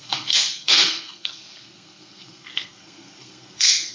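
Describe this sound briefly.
Plastic lid fitted onto an electric spice grinder's jar and the jar settled on its base: a series of sharp knocks and clatter.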